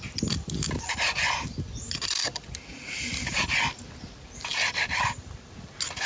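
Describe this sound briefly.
Knife slicing through braised pork on a wooden cutting board.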